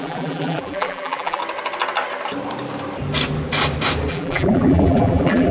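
Small metal clicks and scrapes of a screwdriver working on a chrome faucet handle as the handle is taken off the valve stem. The clicks are light at first and louder and closer together about three seconds in.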